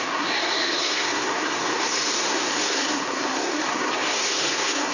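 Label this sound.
breathing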